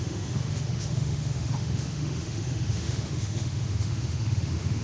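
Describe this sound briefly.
A steady low engine rumble, running evenly throughout.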